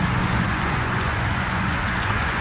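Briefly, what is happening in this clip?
Outdoor ambience: a steady low rumble.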